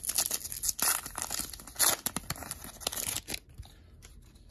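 A foil trading-card pack wrapper being torn open and crinkled in the hands, crackling for about three and a half seconds, then quieter.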